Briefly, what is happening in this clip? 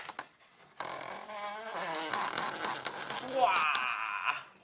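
Dogs (a Maltese, a golden retriever and a husky–German shepherd mix) play-fighting on a wooden floor.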